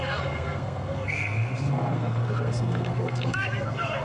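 Indistinct voices of spectators and players calling out across an outdoor football ground. There is a short high tone about a second in and a low steady hum through the middle.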